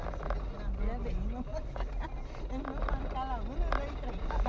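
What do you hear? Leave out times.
Car cabin noise while driving slowly over a rough gravel road: a steady low rumble of engine and tyres.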